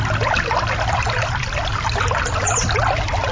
Walhain, Belgique - The river Orne
Recording of the river Orne, in a pastoral scenery. The Sart stream and the camping d'Alvaux ambience.
Recorded with Audioatalia microphones in front of the water.
Walhain, Belgium, 10 April 2016, 16:30